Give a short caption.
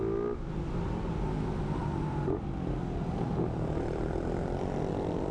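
Suzuki Raider R150 Fi motorcycle engine under way, its pitch climbing and dropping back several times as it accelerates and shifts through the gears, over a steady rush of wind and road noise.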